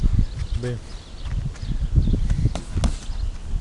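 Kicks and boxing-glove punches landing on a homemade punching bag of stacked car tyres: a run of dull, irregular thumps with a few sharper slaps.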